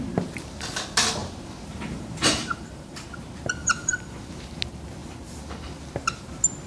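Scattered light taps and short squeaks of a pen writing on an interactive whiteboard, over a steady low room hum.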